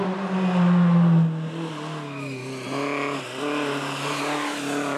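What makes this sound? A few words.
rally car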